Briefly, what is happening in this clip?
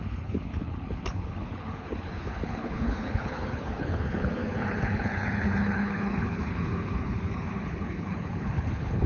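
Road traffic going by.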